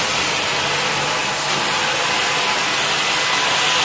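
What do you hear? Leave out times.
Carpet-cleaning extraction wand working the carpet: a steady, loud rushing hiss of suction and water spray.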